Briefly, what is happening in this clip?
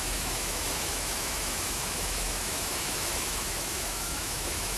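Steady loud rushing noise on the deck of a moving boat: wind buffeting the microphone with an uneven low rumble, over water rushing past the hull and churning in the wake.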